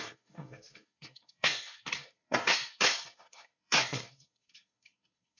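Hands handling things on a shop counter: a run of sharp knocks, scrapes and rustles lasting about four and a half seconds, among them the lid coming off a metal trading-card tin. It falls quiet after that, with only a few faint ticks.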